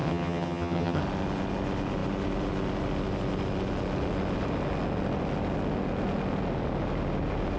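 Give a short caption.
Helicopter in flight: a steady, loud rush of rotor and engine noise.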